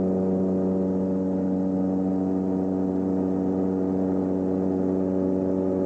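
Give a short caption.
Steady cabin drone of a Beechcraft King Air 200's twin Pratt & Whitney PT6A turboprop engines and propellers in flight, heard from inside the cabin: an even hum of several held tones that does not change.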